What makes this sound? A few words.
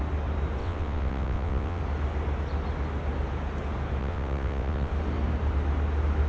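ship engine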